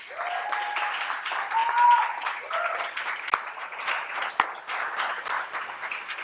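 Audience applauding at the end of a pitch. Many hands clap together, starting suddenly just after the start and thinning out towards the end.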